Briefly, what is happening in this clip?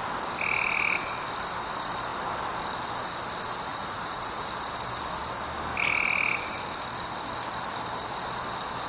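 Animal chorus of insects and frogs.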